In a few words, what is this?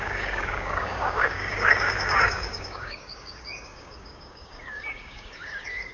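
frog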